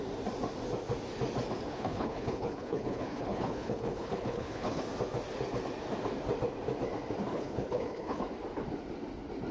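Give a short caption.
E231 series 800-subseries electric commuter train pulling out of the station and accelerating past, its wheels clattering over the rail joints.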